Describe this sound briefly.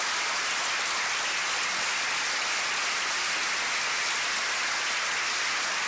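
Audience applauding steadily, many hands clapping in a dense, even patter.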